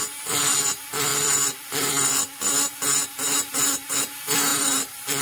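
Hand-held rotary grinder spinning a small burr inside the transfer port of an Echo CS-670 chainsaw's aluminium cylinder. The motor hum runs steadily, while the burr bites the metal in about a dozen short passes of harsh grinding, each under a second, with brief gaps between them.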